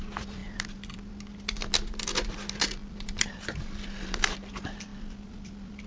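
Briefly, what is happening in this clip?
Knife cutting out the fabric spider of a Fi BTL 15 subwoofer, irregular clicks, snips and crinkles as the blade works around and the cone is bent back. A steady low hum runs under it.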